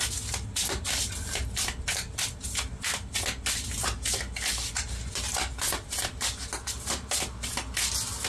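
A deck of oracle cards being shuffled by hand, a steady run of light card-on-card clicks and slides, several a second, as the cards are mixed before one is drawn.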